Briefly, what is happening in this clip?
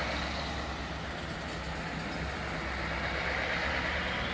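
Heavy diesel lorry engines running at low revs as trucks move off.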